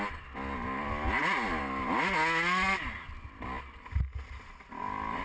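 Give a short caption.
Dirt bike engine revving up and down hard while climbing sandy hills.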